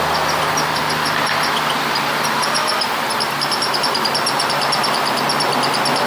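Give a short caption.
Rapid high-pitched chirping in short runs of a few notes each, over a steady background hiss.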